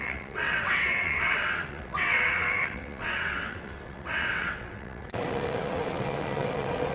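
A crow cawing five times, about a second apart. About five seconds in, the sound cuts to the steady running noise of a train, with a faint tone held underneath.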